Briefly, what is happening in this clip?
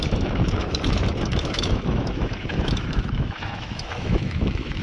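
Mountain bike riding fast down a dirt trail: wind buffeting the microphone, tyres rolling over dirt, and the bike rattling and clattering over bumps.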